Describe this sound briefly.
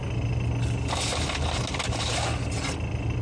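Paper fast-food bag and wrappers crinkling in about four short bursts as fries are taken out. Underneath is a steady low hum inside the car.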